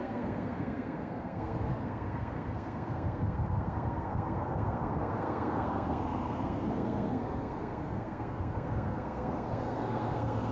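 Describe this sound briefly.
Cars passing on a wet road, the hiss of tyres on wet asphalt swelling and fading as each one goes by, several times over.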